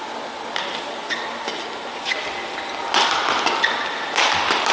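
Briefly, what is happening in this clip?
Badminton racket strikes on a shuttlecock in a rally.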